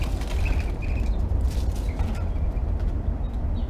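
A few short, high bird chirps, heard near the start, about a second in and again near the end, over a steady rustle and low rumble.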